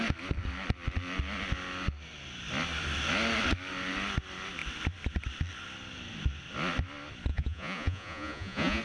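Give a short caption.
Kawasaki KX250F four-stroke motocross bike engine revving hard and dropping back again and again as the rider shifts and brakes for corners, heard from a helmet-mounted camera with a steady rush over it and knocks from the bike over ruts and jumps.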